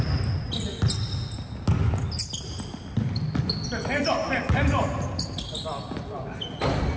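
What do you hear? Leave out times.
Basketball bouncing repeatedly on a hardwood gym floor during play, echoing in a large hall, with players' voices calling out over it.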